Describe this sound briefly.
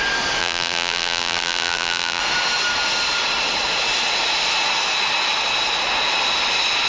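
F-22 Raptor jet engines running steadily: a constant hiss with high whining tones.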